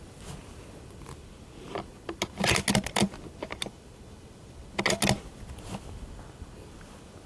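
Bolt of a bolt-action rifle being worked: a quick run of sharp metallic clicks about two seconds in, and a second short run of clicks near six seconds.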